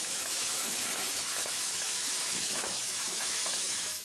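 Steady, loud hiss of water jetting from a fire hose, with faint crackles mixed in. It cuts off suddenly just before the end.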